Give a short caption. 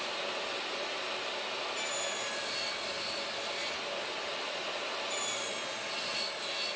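Portable table saw running steadily while a finger joint sled pushes two clamped wooden boards through the spinning blade, cutting a notch.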